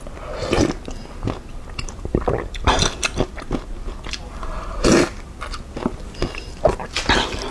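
Close-miked eating sounds: a woman sipping and slurping from a ladle and chewing, in irregular short bursts, the loudest about five seconds in.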